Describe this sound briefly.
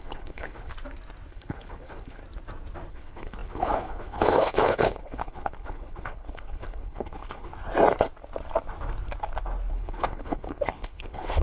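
Close-miked mukbang eating sounds: chewing and biting into spicy Korean fire noodles and glazed grilled eel, with short, louder mouth sounds at intervals.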